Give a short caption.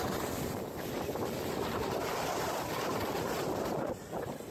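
Wind rushing over the microphone of a camera carried by a skier in motion, mixed with the hiss and scrape of skis on packed snow. The rush swells and eases.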